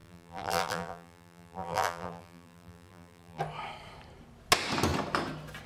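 Short metal clicks and clatter of a 13 mm wrench tightening the petcock's sediment bowl on a steel motorcycle fuel tank, then a louder metallic clank about four and a half seconds in as the tank is handled on the workbench.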